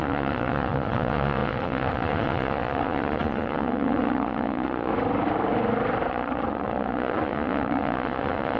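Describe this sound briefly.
CH-53E Super Stallion heavy-lift helicopter running, its three turboshaft engines and rotor making a loud, steady drone with several held tones that shift slightly in pitch now and then.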